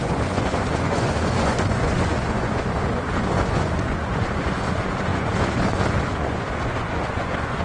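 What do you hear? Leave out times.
Wind rushing over the microphone, with road and tyre noise, on a Miku Super electric motorcycle cruising at about 80 km/h; no motor sound stands out.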